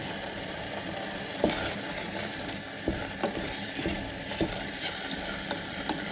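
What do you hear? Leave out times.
Eggs and feta sizzling in oil in a stainless steel pot, a steady hiss, while a wooden spoon stirs them.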